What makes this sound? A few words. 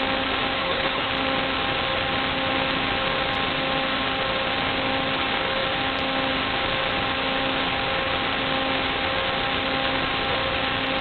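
electrical hum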